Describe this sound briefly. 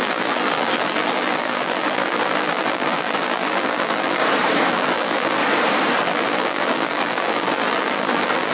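Shallow mountain stream rushing steadily over a stony bed and a small riffle, an even, unbroken water noise.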